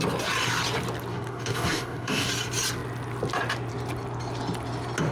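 Thick chicken masala being stirred in a stainless steel pot over the flame: two swells of sizzling and scraping as the utensil sweeps through. Near the end come a few quick clicks of the utensil against the pot.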